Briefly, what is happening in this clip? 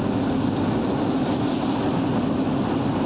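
Steady engine and road noise of a coach at highway speed, heard from inside the cab.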